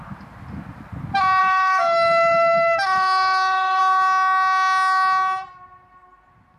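Air horn of a PKP Cargo M62 'Gagar' diesel locomotive sounding for about four seconds, starting a second in. A short higher note steps down to a slightly lower one, then returns to the higher note, which is held and cuts off near the end.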